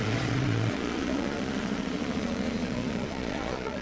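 Small box truck's engine running as it drives past and away up a dirt driveway, its sound slowly fading; a deep steady hum drops out about a second in.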